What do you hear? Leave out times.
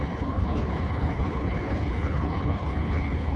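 Meitetsu 3150 series electric train running at speed, heard from inside the passenger car: a continuous wheel-and-track rumble with a faint steady whine.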